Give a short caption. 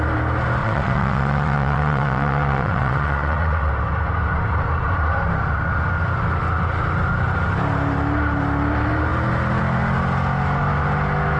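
A 602 Crate Modified's GM 602 small-block V8 racing on a dirt oval, heard from inside the cockpit.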